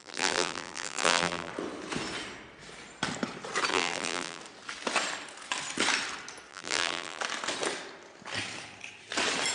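Footsteps crunching over a floor littered with broken glass and debris, about one step a second.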